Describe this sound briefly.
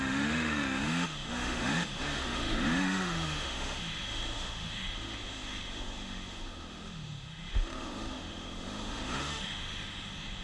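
Enduro dirt bike engine revving up and down over and over as it is ridden, with a steady rushing noise and a few sharp knocks.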